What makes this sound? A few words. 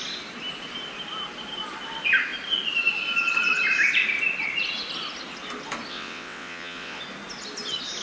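songbird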